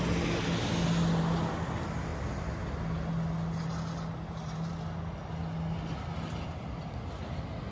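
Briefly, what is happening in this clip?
Diesel articulated lorries driving past: a tractor unit's engine drone holds steady.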